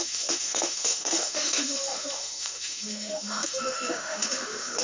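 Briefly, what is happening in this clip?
Metal spatula stirring and scraping food in a wok, with sharp irregular clicks as it strikes the pan, over a steady sizzle of frying in hot oil.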